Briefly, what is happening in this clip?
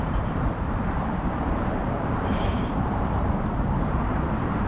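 Wind rushing over the microphone while cycling, mixed with road traffic.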